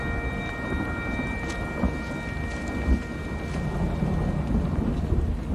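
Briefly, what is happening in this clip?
Heavy rain falling with low rolling thunder that swells and eases.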